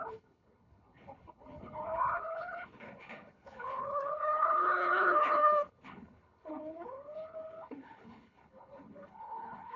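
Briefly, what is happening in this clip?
Flock of chickens clucking and calling.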